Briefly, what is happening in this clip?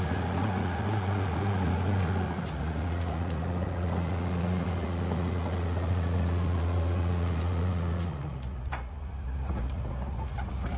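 CAT D6R XL crawler dozer's diesel engine working hard.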